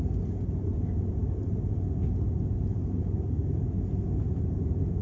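Steady low rumble inside the cabin of an Airbus A330 airliner taxiing: engine noise and the airframe rolling over the taxiway, heard from a window seat.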